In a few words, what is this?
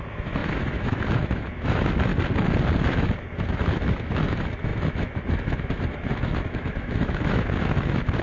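motorcycle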